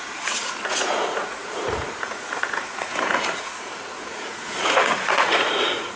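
Small cardboard e-liquid boxes being handled and set down on a wooden tabletop: scattered light taps and rustles, a soft knock about one and a half seconds in, and a busier patch of rustling near the end.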